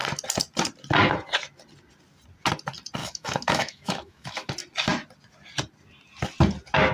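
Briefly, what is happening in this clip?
A deck of tarot cards being shuffled by hand.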